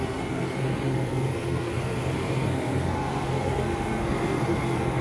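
Steady hum of refrigerated display cases, their fans and compressors running, with a low drone and a faint higher steady tone.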